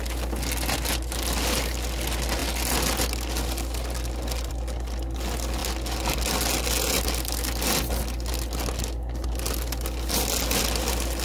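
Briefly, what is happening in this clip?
Plastic packaging bag crinkling and rustling as it is handled and opened, with irregular crackles throughout.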